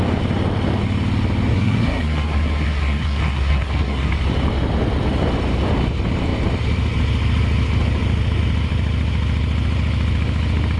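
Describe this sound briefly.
Harley-Davidson V-twin motorcycle engine running steadily while riding along at cruising speed, heard from the handlebars.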